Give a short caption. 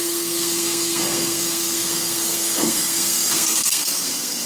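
Vacuum suction pick-up arm of a robotic ice-cream vending machine.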